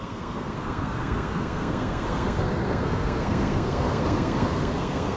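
Steady wash of surf breaking on the shore, mixed with wind rumbling on the microphone.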